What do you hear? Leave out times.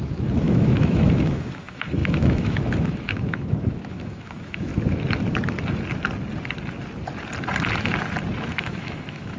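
Gusts of wind rumbling on the microphone in irregular swells, with scattered light clicks over them.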